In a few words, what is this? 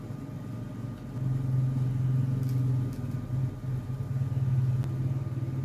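hum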